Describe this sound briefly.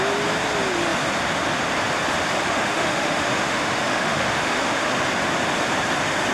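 Waterfall pouring over rock, heard up close as a steady, loud rush of falling water.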